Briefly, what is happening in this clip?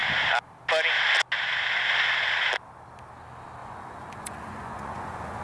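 Unlimited hydroplane's turbine engine running at speed on the water, a loud rushing noise with a thin high whine that slowly falls in pitch.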